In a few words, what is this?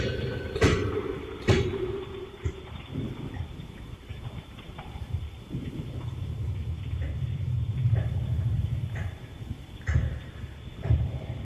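thuds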